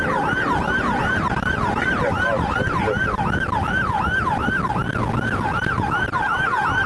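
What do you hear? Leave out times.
Police siren in a fast yelp.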